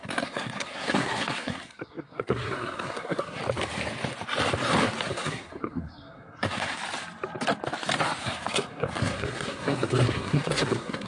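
Irregular rustling and crackling with many sharp clicks and knocks, from litter being picked up and handled into a bag. It breaks off briefly about halfway through.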